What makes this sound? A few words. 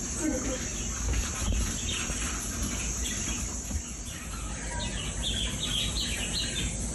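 pizza dish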